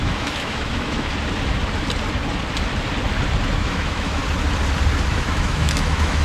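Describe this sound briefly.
Wind buffeting the microphone over a steady rushing hiss, with a few faint ticks.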